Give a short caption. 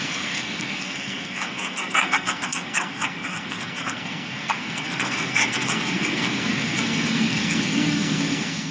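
Steady outdoor background noise with a low hum.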